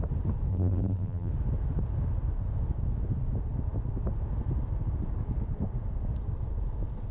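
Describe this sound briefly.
Wind buffeting the microphone on a moving motor scooter, over the scooter's engine.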